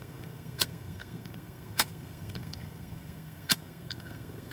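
Ferrocerium fire-steel rod scraped with a striker to shower sparks onto a tinder bundle: five sharp, short scrapes about a second apart, the last two close together near the end.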